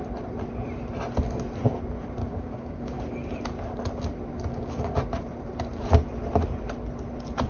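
Fingers handling a laptop LVDS display cable and pressing its connector into the back of an LCD panel: faint, irregular small clicks and scratches of plastic and metal, the loudest a little past five and a half seconds in, over a faint steady hum.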